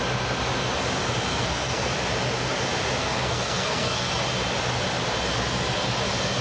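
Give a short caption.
A departing jet airliner heard faintly as it climbs away.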